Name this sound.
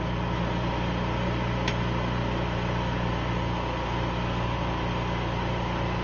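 engine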